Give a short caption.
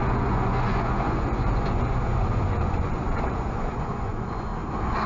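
Irisbus Citelis CNG city bus driving, heard from the driver's cab.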